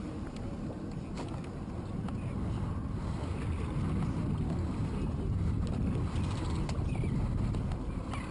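Steady low rumble of wind on the microphone and water moving against a boat's hull. At the very start a splash from a hooked blacktip shark thrashing at the surface beside the boat dies away.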